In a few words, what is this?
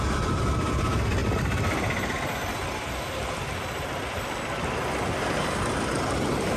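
motorbike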